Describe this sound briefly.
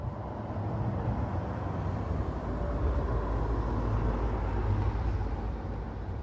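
A vehicle passing on the street.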